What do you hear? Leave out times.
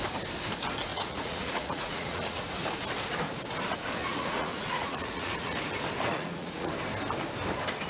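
Goods wagons of a heritage train rolling past at close range: steady rumble of steel wheels with a rapid clatter of clicks over the rail joints.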